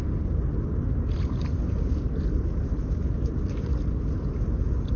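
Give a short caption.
Steady low outdoor rumble by the water, with a few faint short ticks.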